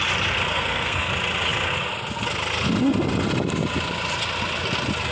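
Diesel engine of a 40 hp Sonalika tractor running steadily as it hauls a trailer heavily loaded with sugarcane over soft field ground. A brief louder sound with a rising pitch comes about two and a half seconds in.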